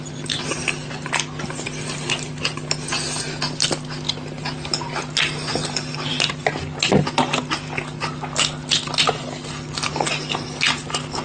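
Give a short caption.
Two people biting into and chewing toasted sandwiches, with irregular crisp crunches and clicks throughout, over a faint steady low hum.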